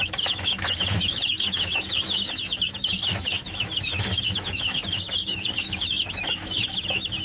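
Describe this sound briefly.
A crowd of young chicks peeping without a break, many short, high, downward chirps overlapping, over a faint low steady hum.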